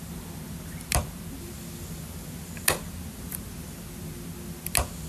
Sound effects > Objects / House appliances
Light switch turning on and off
Thanks. i’ll make it a little scavenger hunt for me
click, effect, electric, flick, household, lamp, light, off, plastic, sound, switch, toggle